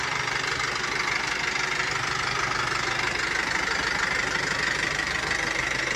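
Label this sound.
diesel engine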